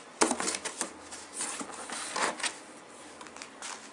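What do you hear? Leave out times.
Cardboard box being handled by hand.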